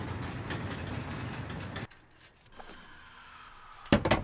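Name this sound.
air blow gun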